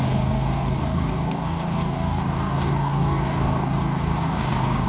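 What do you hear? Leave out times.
AS-Motor AS 830 Enduro ride-on brush mower's 14 hp engine running steadily under load while its blade mulches dense shrubs, the note dipping briefly a couple of times.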